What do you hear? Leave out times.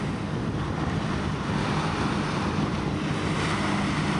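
Outboard motor of a Parker 2320 SL cabin boat running at speed as the hull planes through the chop, a steady low drone under waves and heavy wind noise on the microphone.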